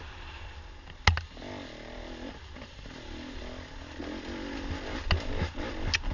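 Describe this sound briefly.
Dirt bike engine heard close up from the rider's helmet camera, revving up and down over and over as the bike is ridden through a tight, rough trail section. Clatter and a few sharp knocks come from the bike working over the rough ground.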